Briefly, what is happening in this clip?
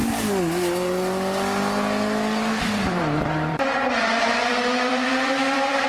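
Hill-climb race car engines under hard acceleration, the engine note rising and falling repeatedly as the cars climb the course.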